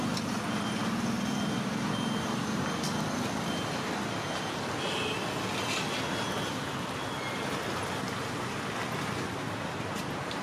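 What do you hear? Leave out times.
Steady roar of road traffic from a busy street.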